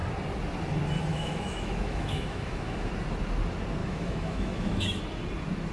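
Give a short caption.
Steady city road traffic, motor vehicles running and passing along the street.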